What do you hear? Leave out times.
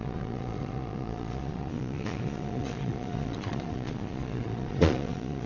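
Supermarket ambience: a steady low hum of refrigerated display cases and store ventilation.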